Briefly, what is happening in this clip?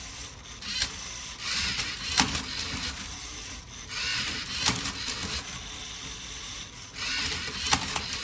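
Lego Mindstorms Rubik's cube solver at work.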